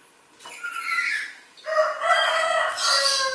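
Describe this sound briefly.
Hot oil sizzling steadily as meatballs deep-fry.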